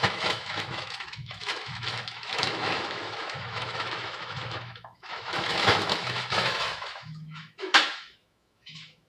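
Clear plastic bag of shredded cheese crinkling and rustling as it is shaken and squeezed out over a foil pan, in two long stretches. About seven and a half seconds in comes one sharp knock, followed by a few faint taps.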